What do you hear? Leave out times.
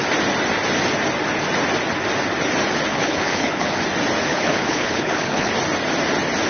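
Heavy rain pouring steadily onto trees and leaves, an even, unbroken hiss.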